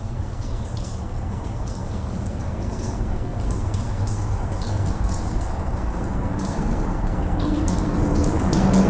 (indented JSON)
{
  "title": "Park Road - Under the Bridge",
  "date": "2022-01-23 13:00:00",
  "description": "Recorded with a zoom h4n",
  "latitude": "41.67",
  "longitude": "-91.53",
  "altitude": "195",
  "timezone": "America/Chicago"
}